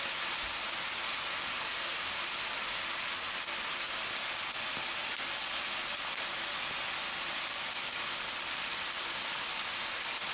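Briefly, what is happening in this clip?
Mushrooms, sun-dried tomatoes and cheese frying in a pan: a steady sizzling hiss, with a few scattered light clicks and taps.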